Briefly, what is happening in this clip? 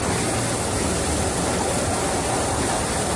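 Miniature railway train running steadily along the track, heard from the cab of its model Class 31 locomotive: a continuous rumble of wheels and running gear on the rails.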